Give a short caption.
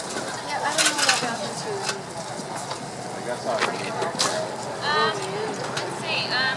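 A horse cantering on a sand arena, its hoofbeats heard under people's low voices talking throughout.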